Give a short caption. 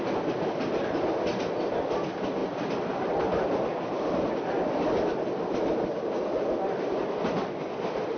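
Chicago L rapid-transit car running at speed, heard from inside the motorman's cab: a steady rumble of the running train with irregular sharp clicks from the wheels over the rails.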